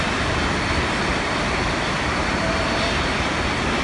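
Steady rushing of a mountain creek mixed with a narrow-gauge steam locomotive running toward the listener along the track.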